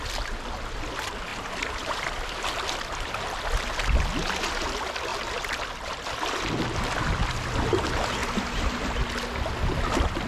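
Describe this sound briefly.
River water running and splashing around a boat, with many short splashes throughout.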